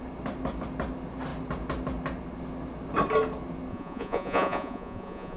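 Wooden spoon stirring and scraping in a cast iron pot of beans, making a string of soft clicks and taps, with two louder knocks about three and four and a half seconds in. A steady low hum runs underneath.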